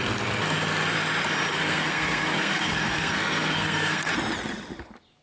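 Electric hand mixer running, its twin wire beaters whipping a cream mixture in a glass bowl, with a few sharp ticks of the beaters against the glass. The motor note shifts about half a second in, and near the end the mixer is switched off and winds down.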